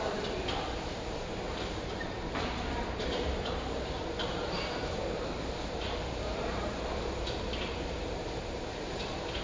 Ln., Aiguo E. Rd., Zhongzheng Dist., Taipei City - Cooking stall
Collection of residential floor plaza, Cooking stall, Sony PCM D50 + Soundman OKM II
中正區 (Zhongzheng), 台北市 (Taipei City), 中華民國, 4 June 2012, ~18:00